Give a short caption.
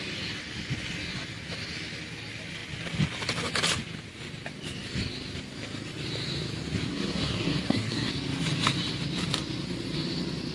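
Fingers working and pressing loose compost-and-soil mix into a plastic pot around a bonsai's roots: faint rustling and scraping.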